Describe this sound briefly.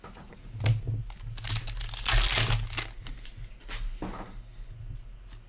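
Trading cards clicking and sliding in the hands.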